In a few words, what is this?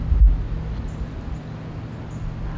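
crow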